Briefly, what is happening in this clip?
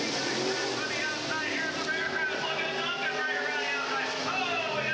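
Pro Stock dirt-track race car engines at race speed, rising and falling in pitch as the cars accelerate and lift around the oval.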